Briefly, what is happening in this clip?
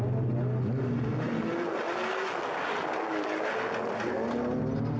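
Inside the cabin of a 1997 Subaru Impreza demolition-derby car: its flat-four engine revving up and down as it drives.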